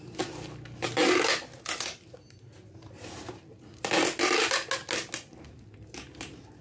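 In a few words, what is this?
packing tape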